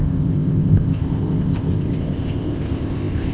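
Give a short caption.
Motor vehicle engine running at a steady pitch while travelling, with road noise.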